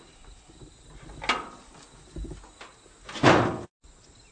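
Hinged, wood-framed solid lid of a chicken tractor being handled and let down, with a knock about one and a half seconds in and a louder clatter as it closes near the end, cut off suddenly.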